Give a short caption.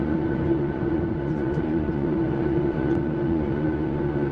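Boeing 737 cabin noise while taxiing: the jet engines run at low power with a steady, loud hum and several constant tones.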